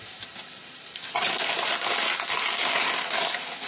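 Oil sizzling in a hot pan on high heat, with many sharp crackles, starting abruptly about one and a half seconds in.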